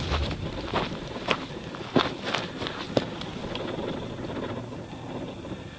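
Footsteps on dry, stony ground, irregular short scuffs about every half second, mixed with camera handling noise and a little wind on the microphone.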